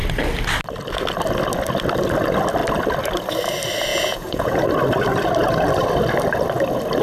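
Underwater sound of a scuba dive: a steady bubbling and gurgling of exhaled air, with a short hiss of breath drawn through the regulator about three and a half seconds in. Under the first second, handling knocks from the previous shot.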